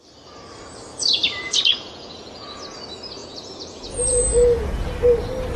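European robin singing: high, thin phrases with quick falling notes, starting about a second in. From about four seconds in, low outdoor background rumble with a faint series of short low notes.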